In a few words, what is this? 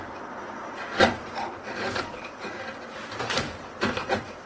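wood carving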